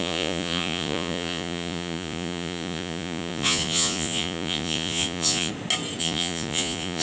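A steel spoon stirring milk in a large aluminium pot as a milk-powder-and-milk mixture is poured in from a steel cup. From about three and a half seconds in come a run of sharp, irregular clinks of steel against steel as the cup is scraped and tapped out over the pot.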